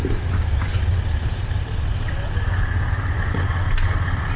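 Pickup truck engine idling steadily at a boat launch. Near the end come two short knocks about half a second apart, the second the louder.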